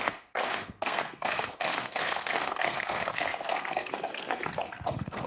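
A large group clapping, at first in unison about two claps a second, then breaking into continuous applause.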